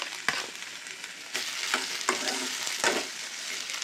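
Tindora and green chillies sizzling in oil in a metal pan as tomato pieces are added and stirred in, with sharp knocks and scrapes of a metal utensil against the pan. The sizzle gets louder about one and a half seconds in.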